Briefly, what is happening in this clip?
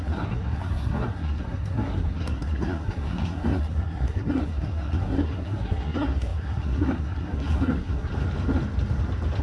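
JR Central 211 series 5000 electric train running at speed, heard from inside the front car: a steady low rumble with the wheels clicking over rail joints.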